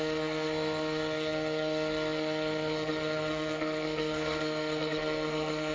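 An RC model airplane's motor and propeller drone at a steady pitch, heard from a camera on board, with wind buffeting the microphone.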